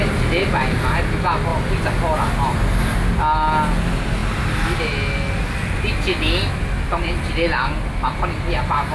Legislative Yuan, Taiwan - Speech
Sitting in front of the Legislative Yuan and protesters Civic Forum, Sony PCM D50 + Soundman OKM II